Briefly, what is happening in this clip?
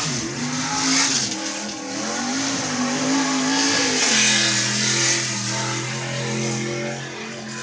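Old Chevy stepside mega truck's engine revving hard as it plows through a mud pit.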